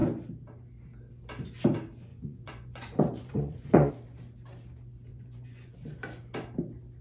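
Several short knocks and thumps of a melamine-and-wood mold being pressed and shifted by hand on a plywood workbench, the loudest about two and a half and three and a half seconds in, over a steady low hum.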